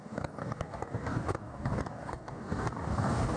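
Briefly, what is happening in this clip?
Distant aerial fireworks rumbling.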